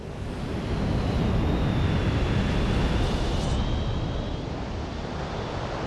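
Freefall wind rushing over a skydiver's helmet-mounted 360 camera. The plane's engine and slipstream noise drops away suddenly at the start as he leaves the aircraft, and the wind builds within a second or two to a steady rush as he gains speed. A faint high whistle comes through in the middle.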